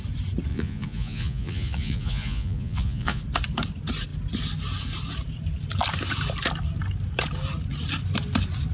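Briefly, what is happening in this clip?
Hands scraping and scooping wet mud inside a small dug hole.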